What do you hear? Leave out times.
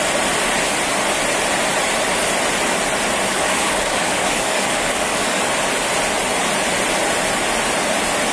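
Rain falling steadily: a loud, unbroken rush of noise with no separate drops or changes.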